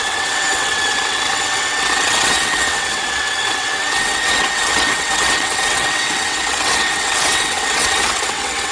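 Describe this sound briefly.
Electric hand mixer running steadily at one speed, its beaters whipping a thick flour-and-yogurt batter in a glass bowl. The motor gives a steady high whine.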